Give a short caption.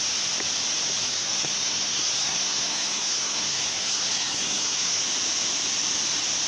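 Waterfall cascading over rocks: a loud, steady rush of falling water.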